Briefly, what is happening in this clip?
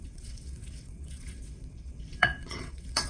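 Metal spoon stirring rice and vegetables in a ceramic bowl, scraping and clinking against the bowl.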